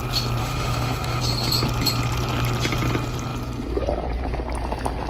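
Garlic cloves in thick onion-tomato gravy bubbling faintly in a cooking pan, with small pops and sputters.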